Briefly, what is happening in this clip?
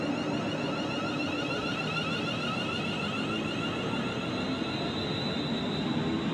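London Northwestern Railway Class 350 Desiro electric multiple unit running along the platform, its traction motors giving a steady, wavering whine of several tones over the rumble of the wheels on the rails.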